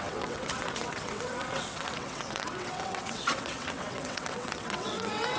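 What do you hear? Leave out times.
Indistinct chatter of people talking in the background over a steady crackling patter of rain.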